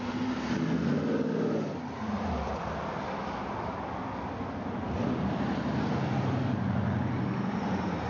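V8 muscle car accelerating past with a loud exhaust. The engine note climbs for about two seconds, drops at a gear change, then climbs again as the car pulls away.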